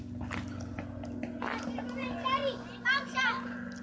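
Children's high-pitched voices calling out a few times in the second half, over a steady low hum.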